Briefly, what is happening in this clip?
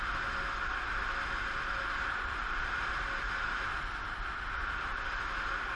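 Steady rush of wind on the microphone and tyre noise from a bicycle riding fast on an asphalt road, with a deep rumble underneath.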